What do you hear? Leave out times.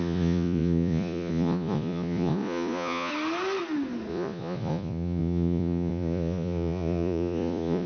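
Sportbike engine revved up and let fall again and again, its pitch rising and dropping in long swoops as the bike is ridden through stunts.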